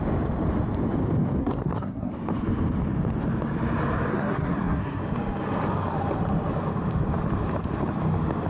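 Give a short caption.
Wind buffeting the microphone over the steady rush of water past a sailing trimaran's hulls at speed in heavy seas.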